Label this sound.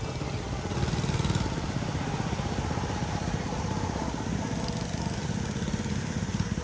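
go-kart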